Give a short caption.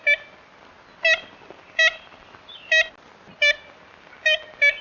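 Ivory-billed woodpecker giving its nasal, tin-horn-like 'kent' calls.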